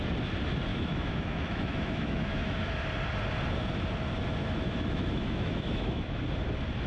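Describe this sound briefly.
1969 Oldsmobile 442's 400-cubic-inch V8 running at a steady cruise, its exhaust mixed with tyre and road noise, heard from low beside the rear wheel.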